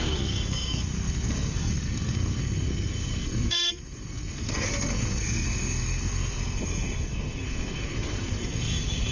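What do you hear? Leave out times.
A motorcycle convoy riding along, with a steady low rumble of engines and road noise. Horns toot repeatedly from the group.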